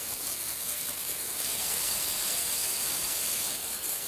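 Small electric motor and Lego Technic gear train, including a worm gear, running with a steady high whir as it tilts the platform. The high-pitched part grows louder from about one and a half seconds in until shortly before the end.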